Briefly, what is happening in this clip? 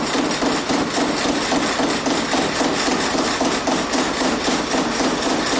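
Home-built gravity flywheel-and-lever machine running, its spinning weighted arm and wooden frame giving a fast, even knocking rattle.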